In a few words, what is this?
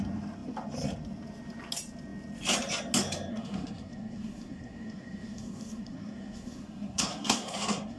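oven rack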